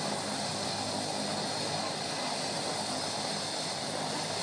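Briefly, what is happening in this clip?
Bell 427 helicopter's twin turboshaft engines and main rotor running steadily on the ground before takeoff, a steady turbine whine over rotor noise.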